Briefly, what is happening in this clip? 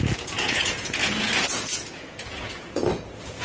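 Stainless steel dish-rack frame and shelf parts clinking and knocking as they are handled and fitted together: several separate sharp metal clicks and clanks.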